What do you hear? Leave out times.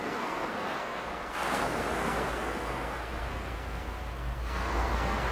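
Ocean surf: waves breaking and washing in.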